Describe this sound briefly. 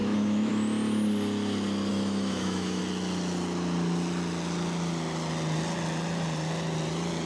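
Diesel engine of a pulling tractor held at full throttle under load as it drags a weight sled, running at a steady pitch.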